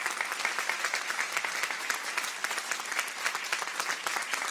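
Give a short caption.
Audience applauding: dense, steady clapping that holds throughout, with a few voices calling out over it.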